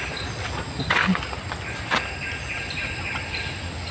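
A steady chorus of insects chirping in quick pulses, with a short scratchy noise about a second in and a single sharp click about two seconds in.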